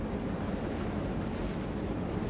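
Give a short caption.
Tropical-cyclone wind blowing around a moored sailboat, heard from inside its cabin as a constant roar, with a few brief clicks.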